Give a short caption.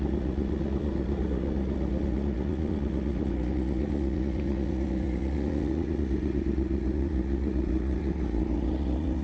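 Superbike engine running while riding at steady revs.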